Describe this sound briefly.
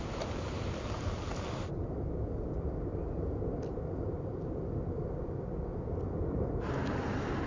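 Erupting volcano's steady deep rumble, with a few faint sharp cracks.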